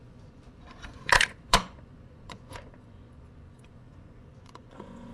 Sound effects > Objects / House appliances
Making Coffee from a Kurig Coffee Maker
Recording was near the front of the machine.
kitchen, squirt